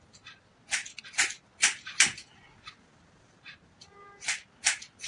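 Barber's scissors snipping hair, a quick crisp snip at a time. The snips come in two short runs: four starting about half a second in, then three more near the end.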